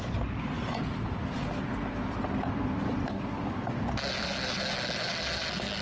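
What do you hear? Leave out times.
Clicks and knocks of a plastic winch control box and its cables being handled onto a steel bumper.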